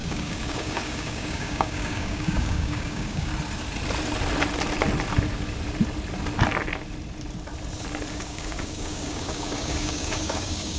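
Crackling, rustling movement noise from travelling along a grassy dirt trail: scattered ticks and clicks over a steady hiss, with a faint low hum underneath. The high hiss grows stronger about two-thirds of the way through.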